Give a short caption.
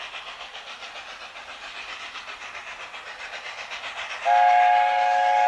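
Steam locomotive running with a steady rhythmic beat that grows louder.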